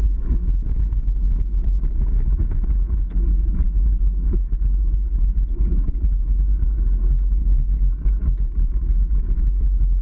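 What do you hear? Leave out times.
Continuous low rumble of wind buffeting and trail vibration on the microphone of a camera carried on a Niner Jet 9 RDO full-suspension mountain bike rolling along dirt singletrack.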